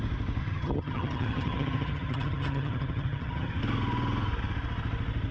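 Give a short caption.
Honda CRF 250L's single-cylinder engine running at a steady, evenly pulsing beat, with a few short knocks and clatters over it.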